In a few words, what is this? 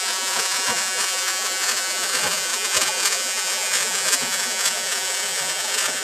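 firework fountain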